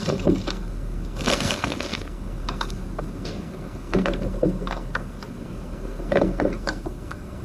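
LEGO Art 1x1 round plastic tiles being picked up and pressed onto a studded baseplate, making short clusters of sharp plastic clicks and light rattles, about five clusters a second or so apart.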